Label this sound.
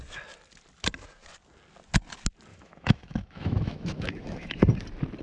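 ice axe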